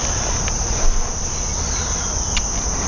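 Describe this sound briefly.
A knife whittling a stick of kindling, with scattered scrapes and clicks as the blade cuts shavings, over a steady high-pitched insect trill.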